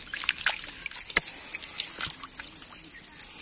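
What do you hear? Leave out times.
Catfish wriggling in a shallow puddle of mud and water: wet slapping and splashing, with many small clicks and trickles.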